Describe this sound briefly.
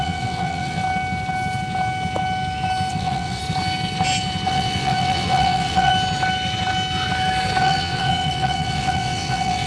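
Railway level-crossing warning alarm sounding one unbroken high tone, over a steady low rumble.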